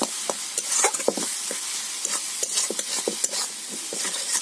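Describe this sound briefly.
Vegetables frying in oil in a metal kadai, sizzling steadily, while a metal spatula stirs and scrapes against the pan with frequent short clicks and scrapes.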